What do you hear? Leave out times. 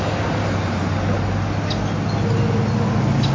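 Steady low hum of a motor vehicle engine or road traffic, with a few faint short clicks.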